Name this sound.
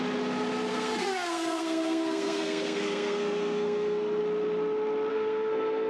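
race car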